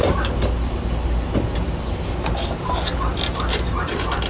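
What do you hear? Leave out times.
Light metallic clinks and knocks as steel stock is shifted on a miter saw's table and its screw hold-down clamp is tightened down on it.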